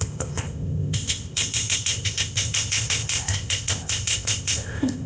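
A quick run of sharp mechanical clicks, about six a second, over a steady low hum.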